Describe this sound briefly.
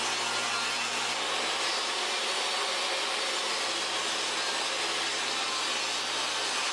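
Table saw ripping a rough-cut board lengthwise, its pitch sagging and recovering as the blade is loaded, over a steady shop vacuum drawing the dust.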